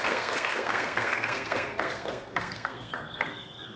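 Audience applauding, the clapping thinning out and fading away over the second half. A thin high tone sounds briefly near the end.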